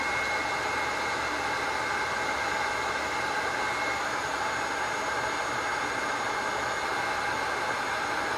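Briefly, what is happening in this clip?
A few light clicks.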